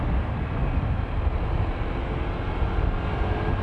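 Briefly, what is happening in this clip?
Honda Click 125i scooter's single-cylinder engine running at riding speed under steady wind rush on the microphone.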